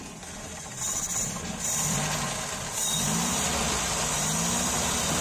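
Premier Padmini's four-cylinder petrol engine running with its air cleaner off, the throttle blipped by hand at the freshly rebuilt Solex carburettor so the revs rise and fall several times, over a loud steady hiss. It gets louder about half a second in and again about two and a half seconds in.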